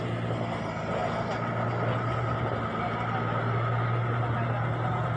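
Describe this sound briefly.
Komatsu PC100 hydraulic crawler excavator's diesel engine running steadily while the machine works its boom and bucket, digging soil.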